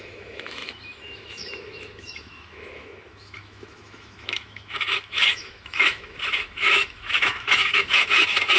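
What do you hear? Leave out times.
Bucksaw cutting through a log.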